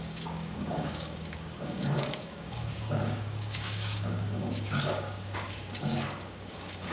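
Small knife scrapes and clicks as a red onion is peeled by hand with a paring knife, over a low steady hum that drops in pitch about two and a half seconds in.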